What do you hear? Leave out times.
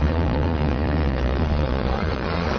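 Steady street traffic noise with a low rumble.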